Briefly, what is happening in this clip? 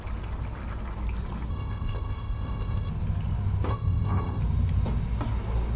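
Gravy simmering in a nonstick pan on a gas stove: a steady low bubbling with a few sharp clicks and knocks.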